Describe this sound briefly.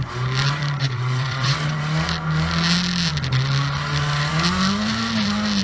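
Banger race car's engine heard from inside its stripped cabin, revving hard and rising and falling in pitch as the driver accelerates and lifts off, with frequent knocks and rattles from the loose bodywork.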